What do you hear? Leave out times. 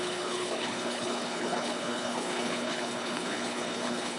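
Steady hum and water noise of aquarium pumps and filters running in a fish room.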